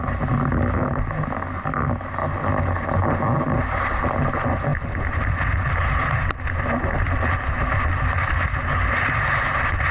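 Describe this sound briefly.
Steady rushing of wind and snow against an action camera's microphone while sliding down a snowy slope.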